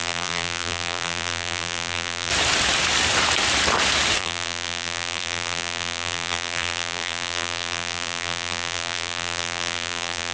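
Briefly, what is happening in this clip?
Steady rain falling on trees and fallen leaves: an even hiss scattered with many sharp ticks of single drops.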